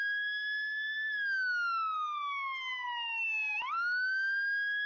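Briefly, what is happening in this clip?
SAMU emergency-motorcycle siren on its wail setting. The pitch sweeps up quickly, holds briefly.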